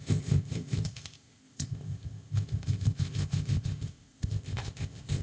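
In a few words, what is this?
ink brayer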